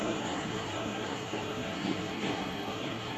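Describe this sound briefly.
JR West 381 series electric express train pulling out of a station.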